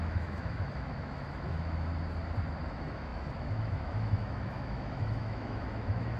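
Steady outdoor background noise: an even rushing hiss over an uneven low rumble that swells and eases.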